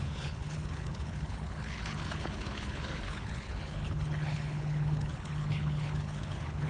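A motor vehicle's engine running in a parking lot, a steady low hum that grows louder a little past halfway and eases just before the end, over a haze of outdoor traffic noise.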